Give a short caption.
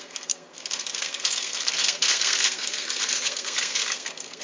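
Light clicks and scrapes of a wooden spoon stirring a pot of thick creamy filling.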